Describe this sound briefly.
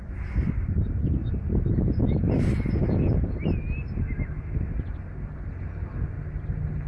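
Outdoor wind rumbling and buffeting on the microphone.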